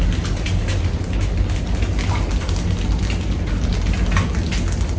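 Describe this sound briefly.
Many rodents scrabbling and scurrying on a wire-mesh cage trap and a tile floor, giving a constant light patter of small clicks and scratches over a low steady hum.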